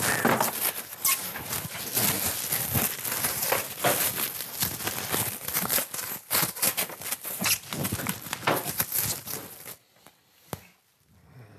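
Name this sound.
plastic sheeting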